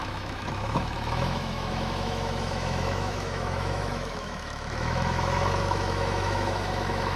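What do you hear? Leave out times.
JCB backhoe loader's diesel engine running steadily as the machine works its front bucket through loose soil, its note dipping briefly a few times.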